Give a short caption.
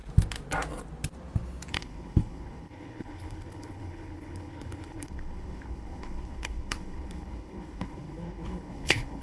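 Small metal tools and phone parts clicking and tapping on a workbench as an iPhone is taken apart with a precision screwdriver.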